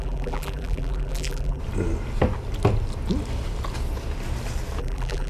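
Close-miked chewing and wet mouth clicks of people eating a meal with their hands, over a steady low hum. A few brief pitched mouth sounds come around the middle.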